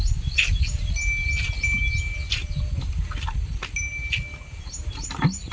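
Small brass bell on a water buffalo's neck clinking several times, some strikes ringing on for about a second, over a steady low wind rumble on the microphone, with small birds chirping.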